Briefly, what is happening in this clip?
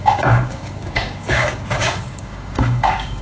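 Beef pieces sizzling in oil in a nonstick frying pan as puréed tomatoes are added.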